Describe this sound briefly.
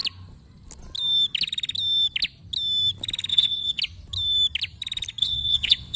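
Caged prenjak calling without pause.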